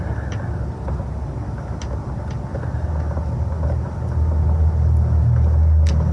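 Hands tying the ribbon at the back of a small doll's top: faint fabric handling with a few light clicks, over a low hum that grows louder in the second half and drops away near the end.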